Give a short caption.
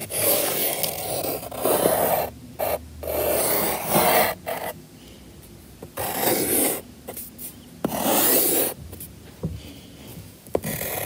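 Drawing strokes on paper: the tip rubs and scratches across the sheet in repeated strokes.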